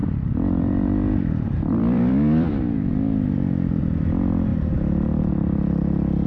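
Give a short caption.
Dirt bike engine heard close up from the rider's own bike as it rides the trail, its pitch repeatedly climbing and dropping as the throttle is worked and the gears change.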